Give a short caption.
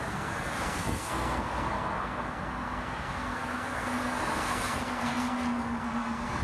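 Highway traffic passing at speed: the steady rush of tyres.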